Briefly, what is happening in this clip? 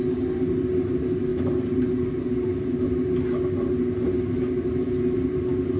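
A steady mechanical hum fills the kitchen while food is stir-fried in a wok on a gas stove, with a metal spatula scraping and clinking against the pan a few times.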